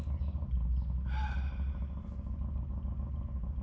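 Low, steady rumble of an engine running some distance away. A short higher-pitched sound comes about one and a half seconds in.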